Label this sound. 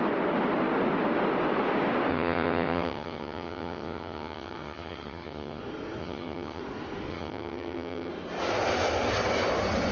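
jet engine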